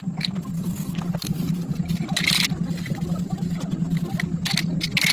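Short hissing bursts of an aerosol spray-paint can, three of them a couple of seconds apart, over a steady low hum.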